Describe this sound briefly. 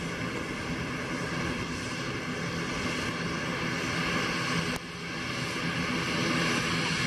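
Turboprop aircraft engines and propellers running with a steady hum of several tones.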